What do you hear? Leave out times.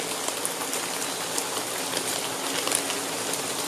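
Steady rain falling on forest foliage: a constant hiss with many single drops ticking through it.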